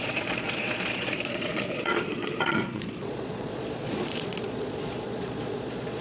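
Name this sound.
boiling pot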